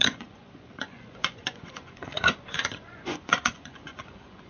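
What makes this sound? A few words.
rivet gun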